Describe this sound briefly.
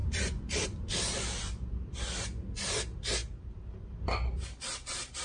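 Aerosol spray adhesive sprayed in many rapid short bursts of hiss.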